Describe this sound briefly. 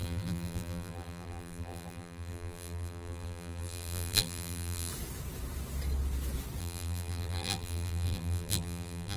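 Steady low rumble of a busy dining room.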